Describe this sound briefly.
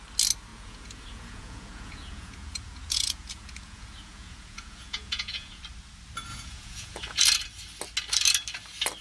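Ratcheting wrench clicking in short, irregular bursts as it turns a 12 mm × 1.25 metric tap, chasing the rusty threads in a catalytic converter's exhaust flange.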